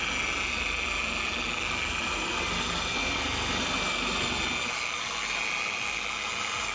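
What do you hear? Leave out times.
Torq TorqX dual-action polisher running at its lowest speed setting, a steady whine, its foam pad working polish over car paint; this is the spreading pass before the higher-speed cutting.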